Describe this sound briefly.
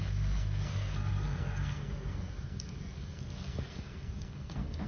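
Hot oil sizzling and crackling as French fries are lifted out of the pan with a wire skimmer, with scattered light clicks.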